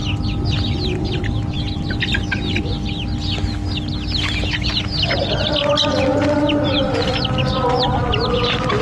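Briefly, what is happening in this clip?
A flock of young chickens cheeping and clucking, with many quick high chirps overlapping.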